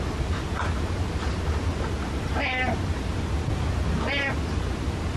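Domestic cat meowing: two short meows about a second and a half apart, with a third starting near the end. A brief click comes before the first meow.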